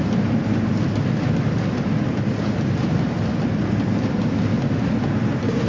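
Loud, dense drum percussion, heavy and low, running together into a continuous rumble.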